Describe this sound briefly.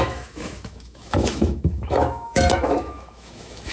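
Plastic bubble-wrap bag crinkling and rustling as it is handled and opened.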